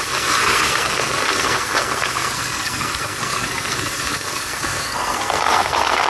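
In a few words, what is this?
motorbike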